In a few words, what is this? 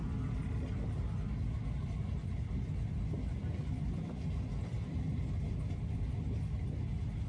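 truck engine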